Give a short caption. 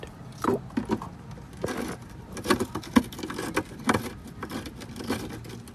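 Scattered clicks, clinks and light knocks of hand work on a car's radiator hoses and their metal clamps as they are fitted and tightened.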